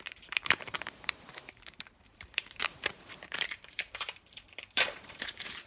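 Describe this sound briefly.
Foil trading-card pack wrapper crinkling and being torn open by hand.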